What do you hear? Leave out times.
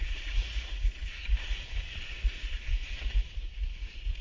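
Skis sliding over snow.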